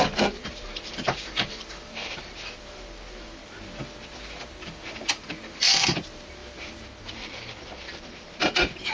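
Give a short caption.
Scattered knocks and clicks of car front-suspension parts being handled: the steering knuckle and hub being worked off the front strut.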